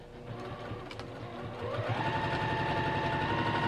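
Juki TL-2010 straight-stitch sewing machine stitching a seam. It runs slowly at first, then speeds up with a rising whine about halfway through and keeps running fast and steady.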